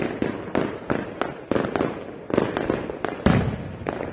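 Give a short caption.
Many fireworks going off at once around the houses.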